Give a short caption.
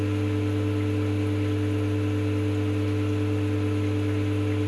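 Steady electric hum of an aquarium pump: a constant low buzz with a few fainter higher overtones, unchanging throughout.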